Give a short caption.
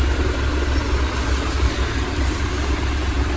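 A steady low rumble.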